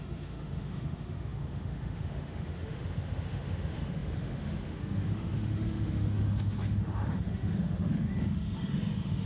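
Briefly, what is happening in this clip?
A vehicle engine running steadily at low speed, heard from inside the cab.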